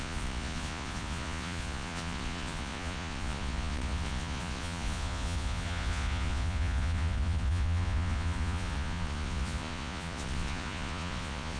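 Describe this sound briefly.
Heavy rain falling steadily.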